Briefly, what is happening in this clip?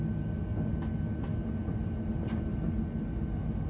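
Škoda RegioPanter electric multiple unit running, heard from the driver's cab: a steady rumble of wheels on track with a faint, slightly drifting traction whine and occasional clicks.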